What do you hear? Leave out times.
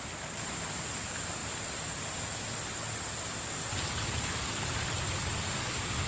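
Outdoor ambience of running water with a steady high-pitched insect drone.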